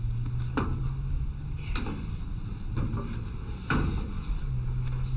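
Old pickup truck's engine idling with a steady low rumble, over which sharp knocks come about once a second.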